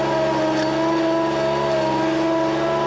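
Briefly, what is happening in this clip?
Small petrol engine of lawn-care equipment running steadily at high speed.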